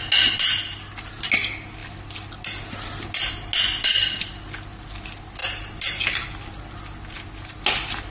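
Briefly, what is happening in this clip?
A metal spoon stirs and scrapes a wet pork filling in a ceramic bowl, clinking against the bowl's side at irregular intervals.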